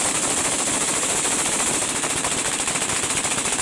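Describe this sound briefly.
Several light machine guns firing full-auto at once in a long barrage.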